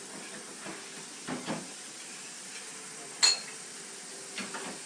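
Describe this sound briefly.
Dishes and utensils clinking now and then over a steady hiss.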